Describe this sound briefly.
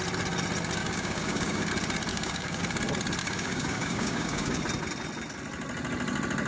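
Two-wheel walking tractor's single-cylinder diesel engine running steadily, its note changing a few times as the engine speed shifts.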